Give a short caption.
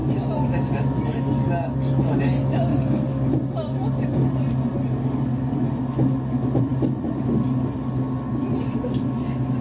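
JR East 115 series electric multiple unit running, heard from the cab: a steady rumble of wheels on rail with a constant low hum and a faint higher whine from the traction motors.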